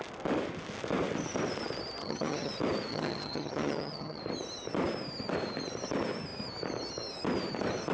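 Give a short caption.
A Red Wire Fireworks 'Double Gold' 25 mm cake firing its 36 shots of brocade mines and crowns in a rapid, unbroken string of cracks and thumps.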